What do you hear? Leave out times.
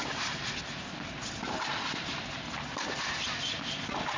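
Tennis rally.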